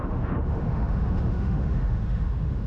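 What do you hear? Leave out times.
Wind rumbling heavily on the microphone while riding an e-bike.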